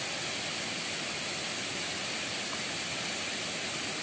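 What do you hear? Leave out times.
A small waterfall, two thin streams of water pouring into a pool, making a steady, even rushing hiss.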